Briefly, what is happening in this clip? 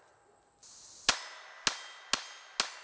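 A .25 ACP Armi Galesi pocket pistol firing.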